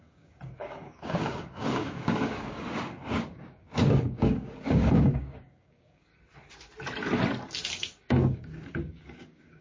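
The plastic condensed-water tank of a Whirlpool condenser tumble dryer being handled, with water sloshing inside it in two stretches. Several sharp hollow plastic knocks, the loudest about four, five and eight seconds in.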